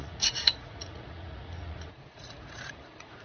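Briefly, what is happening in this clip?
Small metal workshop parts handled by hand.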